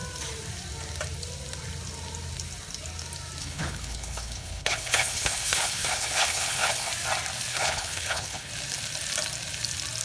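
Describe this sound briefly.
Minced garlic sizzling in hot oil in an aluminium pot.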